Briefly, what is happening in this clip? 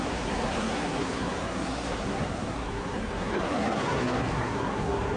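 Steady wash of sea waves and wind on the microphone.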